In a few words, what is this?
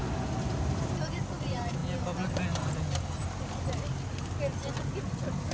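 jeep engine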